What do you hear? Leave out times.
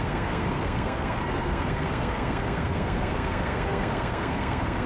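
Quadcopter drone's electric motors and propellers whirring close by, a steady whine over a rushing noise.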